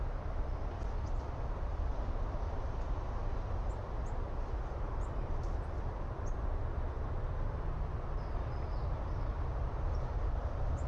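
Steady outdoor background noise, a low rumble with a hiss over it, with a few faint, short, high chirps scattered through.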